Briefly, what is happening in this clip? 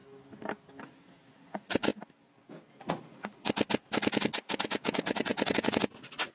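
Sharp clicks of a pneumatic brad nailer firing into wood trim, single shots and pairs.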